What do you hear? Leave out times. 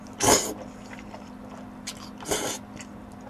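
A person slurping and eating jajangmyeon (noodles in black-bean sauce) with chopsticks: six or so short, loud slurps spread through.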